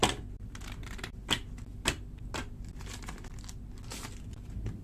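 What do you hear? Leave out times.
Paper inserts, cards and a plastic sleeve from a smartphone box being handled by hand: crinkling and rustling broken by a string of sharp knocks and taps.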